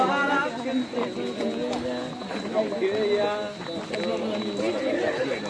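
A group of young people chattering as they walk, several voices talking over one another indistinctly.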